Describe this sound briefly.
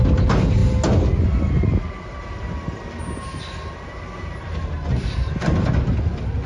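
Front-loading garbage truck's automated cart arm at work on yard-waste carts: the diesel engine and hydraulics run under repeated metal clanks and bangs.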